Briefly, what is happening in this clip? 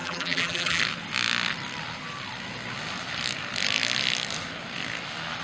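Several motocross bikes' engines revving as they race past, their pitch climbing and dropping through the gears.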